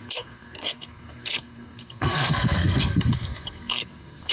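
Scattered sharp clicks of a Torx bit driver working the steel bolts of a plastic engine cover. A second or so of scraping and handling noise comes in the middle as a bolt is broken loose.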